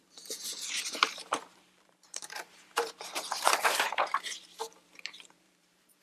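Sheets of paper rustling and crinkling as they are picked up and handled, in two spells of crackly handling noise with a short last rustle near the end.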